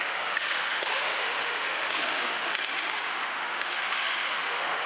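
Indoor ice hockey rink noise: a steady hiss with a few light, sharp clicks and taps of sticks and puck on the ice.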